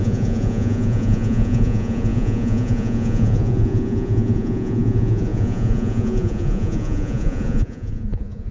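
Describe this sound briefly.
John Deere combine harvester running, heard from inside its cab: a loud, steady engine and machinery drone with several steady hums.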